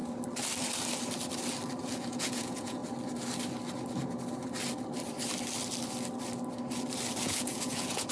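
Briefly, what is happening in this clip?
Soft rustling of a cloth dust bag and tissue paper being handled.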